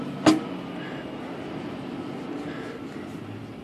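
One sharp click or knock about half a second in, as the rubber power roller and parts of an IBM C model electric typewriter are handled, over a steady low background noise.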